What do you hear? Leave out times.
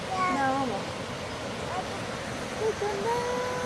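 A toddler's voice.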